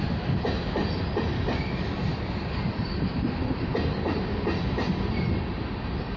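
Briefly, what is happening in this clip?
Freight train of covered hopper cars rolling past.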